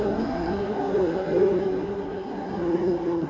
Soundscapes > Urban
What: Tram passing by sound Where: in Hervanta, Tampere on a cloudy day Recording device: samsung s24 ultra Purpose: School project